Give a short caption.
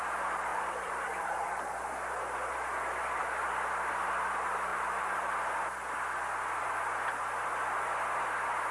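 Sea water in a film soundtrack.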